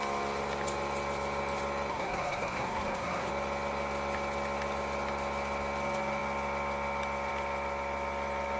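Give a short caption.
CNC milling machine's disc-shaped milling cutter cutting into a steel block.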